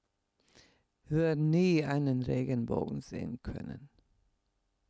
Sound effects > Human sounds and actions
Regenbogen - German language
for free. Wer immer nur schwarz-weiss denkt, wird nie einen Regenbogen sehen. (This German language).
language, talk